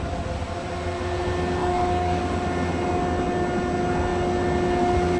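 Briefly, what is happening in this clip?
Dramatic TV-serial background score.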